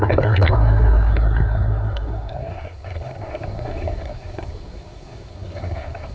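RC camera boat's motor and propeller running, heard underwater through the camera housing as a low rumble with a steady whine. The whine winds down about two seconds in as the motor slows, leaving faint water noise with a few splashy flurries.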